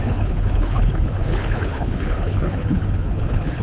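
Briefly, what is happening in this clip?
Seaside ambience on a sandy beach: small waves washing at the shoreline over a steady low rumble.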